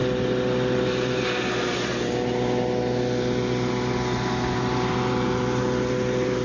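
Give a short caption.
Tractor engine running steadily under load, driving a Fimaks forage harvester that chops maize stalks and blows them into a trailer: a loud, continuous machine drone with strong steady tones.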